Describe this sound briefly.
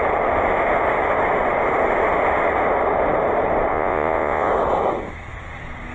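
Handheld propane torch hissing as the gas comes on.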